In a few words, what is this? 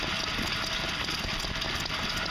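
stationary engine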